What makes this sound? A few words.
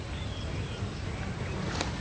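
bird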